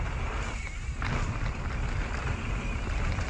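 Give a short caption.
Wind rushing over the microphone and mountain bike tyres rumbling over a dirt and gravel trail at riding speed, a steady loud rush with a few brief dips.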